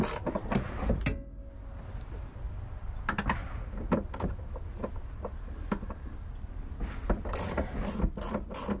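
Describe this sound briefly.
Hand socket ratchet clicking in short runs as it works the upper mounting bolts of a car's rear shock absorber, mixed with knocks of tools against metal.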